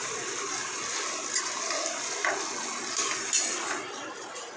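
Grated carrots cooking with sugar in a kadhai, sizzling softly as the syrup cooks off, stirred with a perforated steel slotted spoon that clicks against the pan about four times.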